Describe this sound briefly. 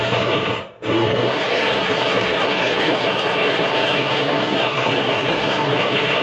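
Electric countertop blender grinding chopped coconut pieces in water.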